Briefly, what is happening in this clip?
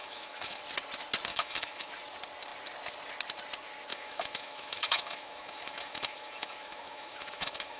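Scattered light clicks and taps of hand work: rolled paper tubes being picked up, laid on a cardboard disc and pressed down, and a hot glue gun being handled and set down on the cutting mat.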